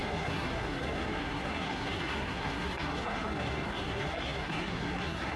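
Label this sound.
freight train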